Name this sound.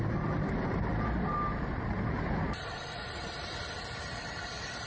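backup alarm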